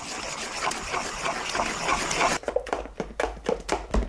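A spoon stirring wet flour batter in a stainless steel bowl, first as a steady wet scraping. From about two and a half seconds in, it changes to quick, even strokes of the spoon beating the batter, several a second.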